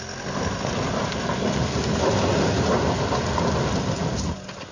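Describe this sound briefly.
Toyota Land Cruiser 120 diesel 4x4 climbing a steep earth step off-road: the engine is pushed hard in two long surges.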